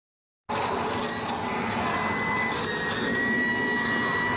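Battery-powered leaf blower running: a steady rush of air with a high electric motor whine, cutting in suddenly about a second in and holding at one speed.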